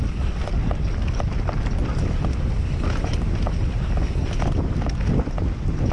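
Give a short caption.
Mountain bike descending a dirt trail at speed: wind rushing over the camera's microphone, with a steady low rumble of tyres on the ground and frequent short clatters of the bike over bumps.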